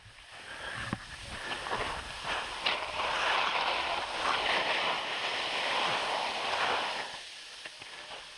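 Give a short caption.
Skis carving and scraping through soft, slushy spring snow on a steep slope, a loud hissing rush that swells with each turn.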